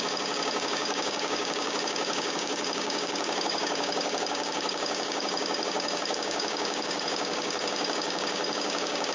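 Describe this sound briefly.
Barudan multi-needle embroidery machine stitching a cap.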